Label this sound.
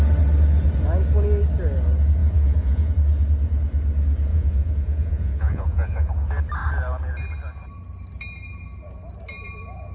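train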